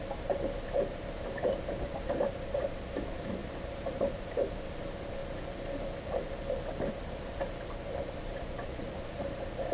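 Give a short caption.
Underwater sound of the seabed.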